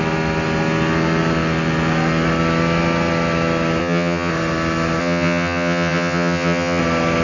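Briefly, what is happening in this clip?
Honda motorcycle engine running loud and held at one steady, unchanging note, with no rise or fall in revs.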